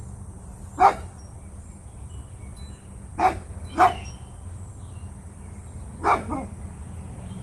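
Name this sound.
dog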